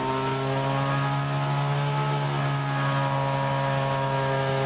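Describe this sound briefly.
Thunder Tiger 46 single-cylinder two-stroke glow engine running at high speed on a dynamometer, a loud buzzing whine.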